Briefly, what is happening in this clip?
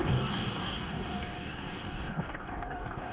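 Scuba diver breathing underwater through a regulator.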